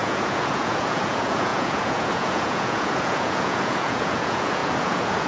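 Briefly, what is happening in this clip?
Shallow rocky mountain stream rushing steadily over stones.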